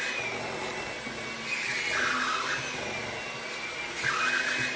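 Electric hand mixer running, its beaters whirring through thick pound-cake batter in a glass bowl, the sound swelling about every two seconds as the beaters move around the bowl.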